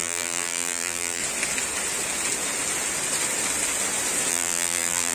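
Heavy rain falling steadily on wet ground and puddles, an even, constant hiss.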